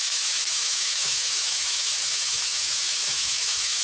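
Balls of ground beef sizzling steadily on an electric flat-top griddle heated to about 375°F, with light crackles through the hiss.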